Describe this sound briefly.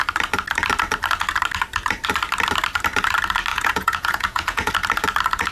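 Fast, continuous typing on a GMMK TKL mechanical keyboard with tactile Holy Red Panda switches on 67 g springs, unlubed, and PBT keycaps: a dense run of keystroke clacks with a few brief pauses.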